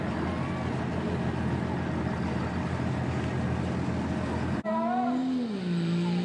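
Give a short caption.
Diesel 4x4 pickup making a sled pull.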